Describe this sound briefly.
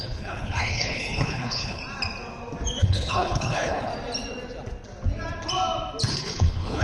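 Volleyball rally in a large gym hall: the ball is struck with sharp smacks several times while players shout.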